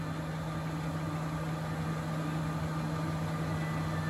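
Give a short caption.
Jones & Shipman Model 1400 surface grinder running, a steady mechanical hum with an even low drone.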